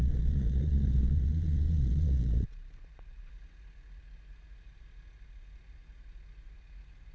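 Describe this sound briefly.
LDV T60 MAX ute's engine running as it crawls over a washed-out offroad obstacle.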